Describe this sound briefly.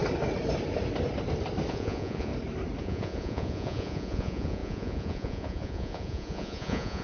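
R62A subway train on a steel elevated line, rumbling louder as it approaches, with thin wheel squeals.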